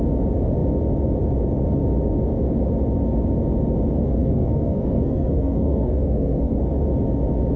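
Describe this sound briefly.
Airbus A320neo cabin noise beside the wing during the climb after takeoff: a steady low roar from the Pratt & Whitney PW1100G geared turbofan engines and the airflow, with a thin steady hum above it.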